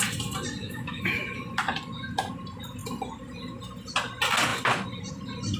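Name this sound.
handling noise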